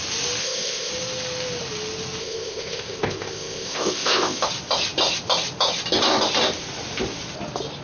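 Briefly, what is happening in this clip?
Egg fried rice sizzling in a wok as it is stirred and tossed with a metal ladle.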